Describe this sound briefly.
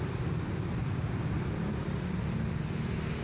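Steady engine rumble and wind on the microphone from riding along on a small motorcycle.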